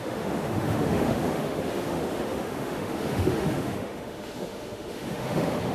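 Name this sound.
sea waves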